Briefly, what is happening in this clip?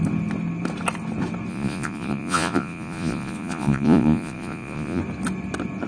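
A person chewing rice and chicken eaten by hand, with scattered small clicks and smacks of eating and light handling of the paper food wrapping, over a faint steady hum.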